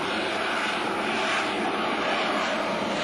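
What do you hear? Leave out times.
AV-8 Harrier's Rolls-Royce Pegasus vectored-thrust turbofan running loud and steady as the jet hovers and moves slowly on engine thrust.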